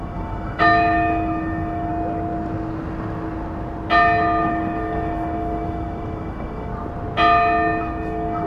Chome Kita 1 Jōnishi, Chūō-ku, Sapporo-shi, Hokkaidō, Japan - Sapporo Clock Tower strikes 12...
This US-style clock tower was installed in 1878; Sapporo was a city built with the help of the American government and this is the oldest building there.